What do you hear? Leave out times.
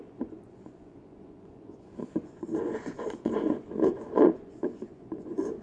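Eggshell scraping and rubbing on a countertop as a raw egg is turned and set on end by hand. The noise comes in two spells of scratchy rubbing.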